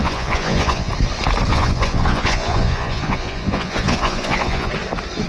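Mountain bike clattering down a rough trail: rapid irregular knocks and rattles from the bike over a steady low rumble of tyres and air.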